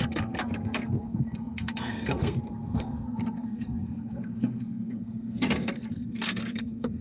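Scattered sharp clicks and metal taps from a hand ratchet with a 10 mm socket working the bolts of a cover by a car's front suspension, over a steady low hum.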